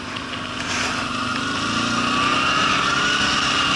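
Quad bike engine running under way, its pitch and level rising steadily over a few seconds as it speeds up.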